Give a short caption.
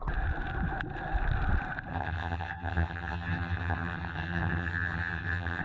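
A boat's motor running steadily as a constant hum.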